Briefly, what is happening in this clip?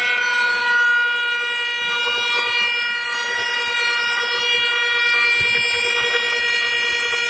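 Mini edge banding machine running, its motors giving a steady, high whine.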